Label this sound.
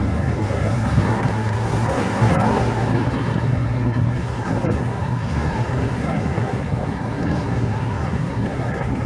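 waves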